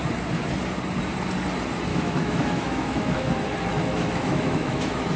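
Carrot-processing line running: conveyor belts and a rotating drum washer make a loud, steady rattling machinery noise, with carrots tumbling through it.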